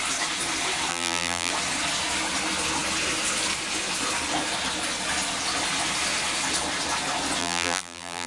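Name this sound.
noise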